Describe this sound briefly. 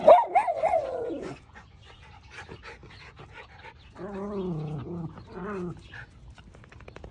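Miniature Schnauzers barking and yelping as they scuffle in play.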